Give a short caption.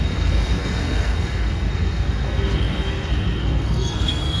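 Batter-coated egg pieces deep-frying in a large kadai of hot oil, a steady bubbling sizzle, over a continuous low rumble of street traffic.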